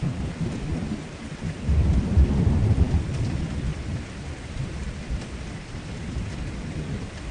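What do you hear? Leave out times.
Heavy rain falling steadily, with thunder.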